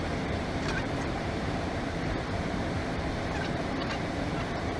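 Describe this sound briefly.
Steady, loud cockpit noise of an Airbus A320 in flight: the rush of airflow mixed with engine and air-conditioning noise.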